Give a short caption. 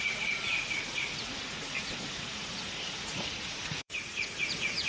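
Small birds chirping and trilling over faint outdoor background noise.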